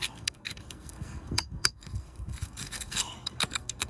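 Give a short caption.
A thin metal pick digging and scraping into dry, crumbly soil and grit around a crystal.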